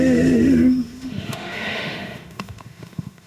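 Mixed vocal quartet singing into microphones, holding the final chord of a hymn with vibrato, which stops about half a second in. Afterwards a few faint sharp clicks of handheld microphones being handled.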